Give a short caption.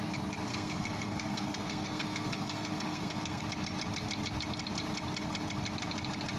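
Diesel engine of a Komatsu 200-class hydraulic excavator running steadily while it lifts a heavy concrete box culvert, with a truck's diesel idling alongside.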